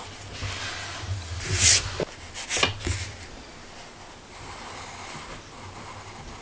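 Graphite pencil scratching faintly across sketchbook paper, with a louder rub against the paper about two seconds in and two shorter ones about a second later.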